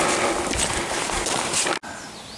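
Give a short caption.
Footsteps on a loose, stony hiking path.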